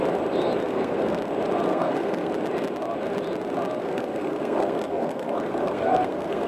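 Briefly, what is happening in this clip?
Road and tyre noise of a vehicle cruising at highway speed, heard from inside the cabin.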